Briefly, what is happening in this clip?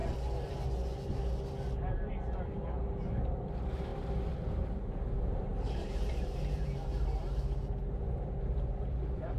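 Sportfishing boat's engines running steadily at low trolling speed, a constant drone with a steady hum.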